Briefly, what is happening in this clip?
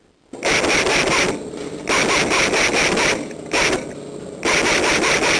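Airsoft gun firing on full auto, very loud and close.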